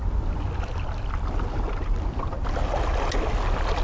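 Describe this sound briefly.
Wind rumbling on the microphone at the seashore, with a few small sharp clicks from handling the fishing reel and metal jig lure.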